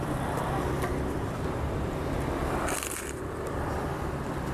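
Steady street traffic noise with a low engine hum, and a short crackle about three seconds in.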